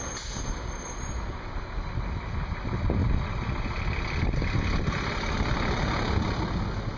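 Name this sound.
traffic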